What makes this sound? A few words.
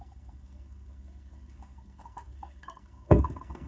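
glass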